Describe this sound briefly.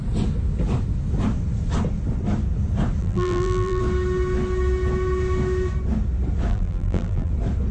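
LMS Black Five steam locomotive 45212 passing close by, its exhaust chuffing in a steady rhythm.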